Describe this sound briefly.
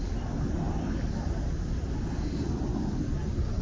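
Outdoor background: a steady low rumble with indistinct voices of people around.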